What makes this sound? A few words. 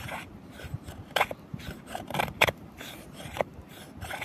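scraping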